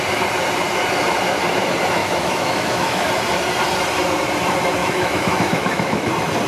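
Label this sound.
freight train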